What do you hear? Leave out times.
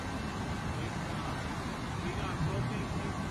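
Heavy rain and rushing floodwater.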